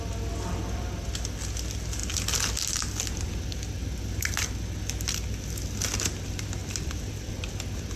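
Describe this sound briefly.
Thin plastic food bag crinkling in several short bouts as it is handled and squeezed to pipe minced meat into pasta tubes.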